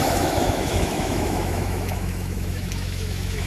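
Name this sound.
sea waves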